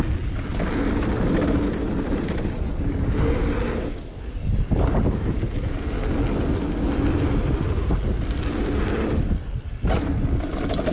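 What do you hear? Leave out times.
Wind buffeting the microphone and tyres rolling and skidding over a packed-dirt downhill mountain-bike trail, with the bike rattling over the bumps.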